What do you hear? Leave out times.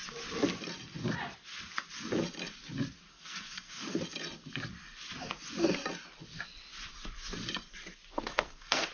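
Thin wooden rolling pin knocking and rolling against a wooden board as lavash dough is rolled out and flipped.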